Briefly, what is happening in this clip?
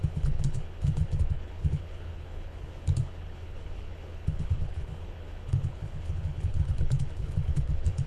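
Typing on a computer keyboard.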